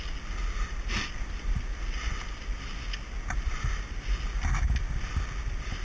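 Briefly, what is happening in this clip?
Mountain bike ridden down a gravel forest singletrack, heard from a camera on the bike or rider: steady tyre-on-gravel rumble and wind buffeting on the microphone, with scattered clicks, knocks and rattles as the bike goes over bumps.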